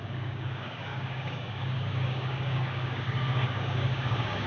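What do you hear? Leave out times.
Diesel locomotive approaching, its engine a steady low hum growing louder as it draws near.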